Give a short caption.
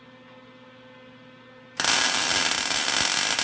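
A faint, steady electrical hum.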